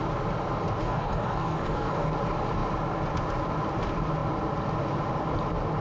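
Steady road and engine noise inside a moving car's cabin on a winding paved road.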